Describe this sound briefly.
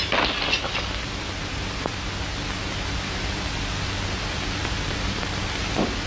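Steady hiss and faint hum of an old film soundtrack.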